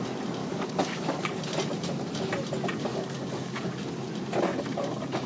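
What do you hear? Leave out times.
Carriage of the cable-hauled Scenic Railway incline running along its track.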